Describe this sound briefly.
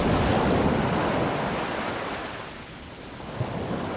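Ocean surf.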